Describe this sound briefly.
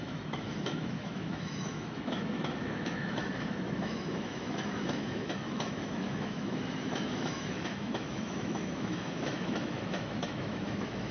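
Railway carriages rolling past close by on the Flying Scotsman's departing train, their wheels clattering over the rail joints.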